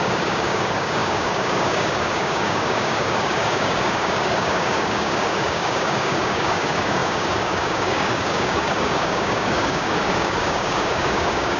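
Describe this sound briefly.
Flash-flood debris flow: muddy floodwater rushing and churning down a desert wash and pouring over rock ledges, a steady loud rushing of water.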